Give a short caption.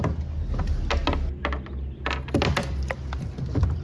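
An irregular run of short knocks and clicks.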